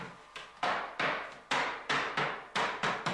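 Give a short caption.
Hammer blows on a wooden herring barrel as it is set up.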